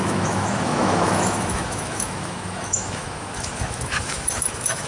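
A small dog moving about close by, with a few light clicks and clinks in the second half.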